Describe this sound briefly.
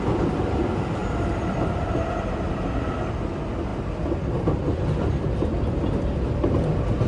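Osaka Metro 24 series subway train with Hitachi IGBT inverter drive running, heard from inside the car: a steady rumble of wheels on rail with faint motor tones.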